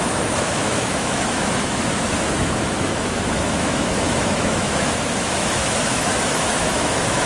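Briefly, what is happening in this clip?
Surf breaking and churning against rocks, a loud, steady rush of white water with no let-up.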